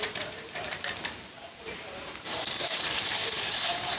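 Wire whisk scraping thick cake batter out of a mixing bowl into a cake pan: light scattered clicks of the whisk on the bowl, then a louder scraping from about two and a half seconds in.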